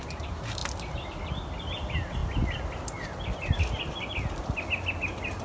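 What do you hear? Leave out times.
Birds chirping: many short calls repeating throughout, over faint steady background noise.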